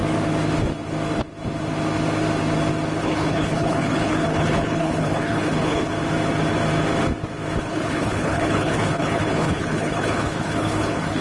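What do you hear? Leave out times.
A small motorboat's engine running at a steady pitch as the boat cruises, with wind rushing over the microphone.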